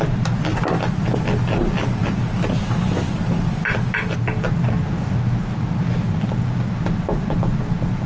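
Small digging tools tapping and scraping on a plaster dinosaur-excavation block: scattered light clicks, a sharper one about half a second in and a couple more near the middle, over a steady low hum.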